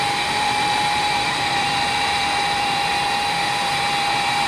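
Steady electric whir of the Puhui T-870A infrared rework station's cooling fan, with a steady mid-pitched whine running through it.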